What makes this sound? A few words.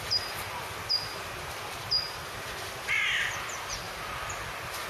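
crow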